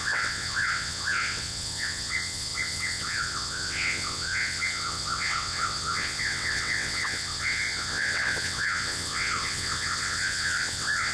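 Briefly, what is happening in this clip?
Birds chirping continuously, with many short calls repeating in quick succession, over a steady high-pitched hum.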